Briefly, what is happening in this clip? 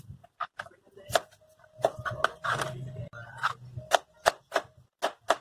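Chef's knife slicing a red onion, the blade knocking sharply on the cutting board with each cut.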